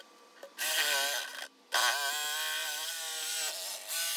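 Cordless Makita jigsaw cutting through a rubberwood butcher block countertop in three bursts: a short one about a second in, a longer one from about two seconds, and another near the end. Its motor pitch wavers as it cuts.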